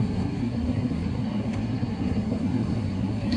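Steady low hum and background noise of room tone, with no distinct events.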